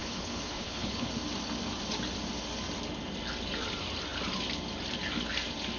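Kitchen faucet running steadily into the sink while hands are washed under the stream.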